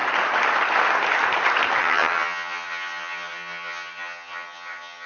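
Audience applauding, strong for the first two seconds and then dying away gradually.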